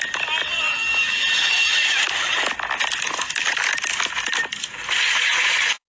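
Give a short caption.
Audio of a helicopter crash recorded from inside the cabin: screaming voices over a steady, high-pitched warning alarm.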